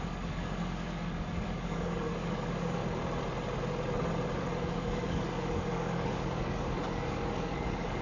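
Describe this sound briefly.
John Deere 5210 tractor's three-cylinder diesel engine running steadily under load while it drives a rotary tiller through dry soil.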